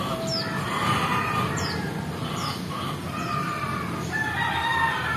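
A rooster crowing faintly, with one long held call starting a little past the middle. Short, high, falling bird chirps repeat about once a second throughout.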